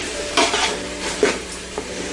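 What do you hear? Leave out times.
A spatula stirring chicken and green chillies in an aluminium pot: irregular scrapes and knocks against the pot.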